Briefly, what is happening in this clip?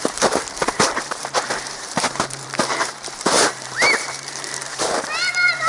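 Footsteps crunching through snow and dry brush, an irregular run of crunches and rustles as the walker pushes past twigs and dead grass.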